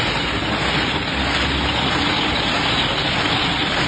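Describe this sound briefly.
Steady rushing noise of a roller ice cream machine running.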